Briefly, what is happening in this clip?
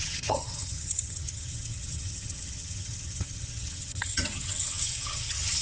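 Vegetable omelette sizzling in oil in a non-stick frying pan.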